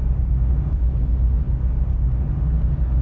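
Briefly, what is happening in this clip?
Piano playing deep bass notes held with the sustain pedal.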